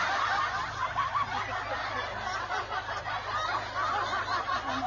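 Many voices laughing at once in a dense, continuous wash of overlapping chuckles and giggles, over a low steady hum.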